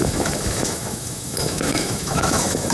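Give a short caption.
Laptop keys being tapped.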